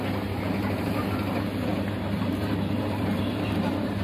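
Drive motor of a street fruit ice-cream machine turning its large ice-chilled drum, a steady low hum.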